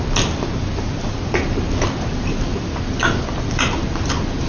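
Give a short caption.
Close-miked chewing of a fried chicken sandwich: irregular wet mouth clicks and smacks.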